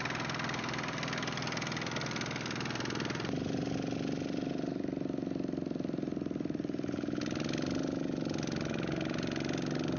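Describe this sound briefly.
Single-cylinder diesel engine of a Kubota two-wheel walking tractor running steadily under load as it hauls a trailer of rice sacks through deep paddy mud.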